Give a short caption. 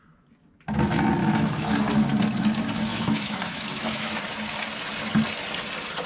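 Water poured from a cooler of live shrimp over its corner into a plastic bucket.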